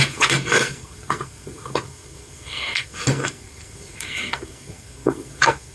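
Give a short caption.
Scattered light clicks and taps as a small precision screwdriver works the battery-cover screw on a plastic multimeter's back and the meter is handled, with a couple of short, soft scrapes.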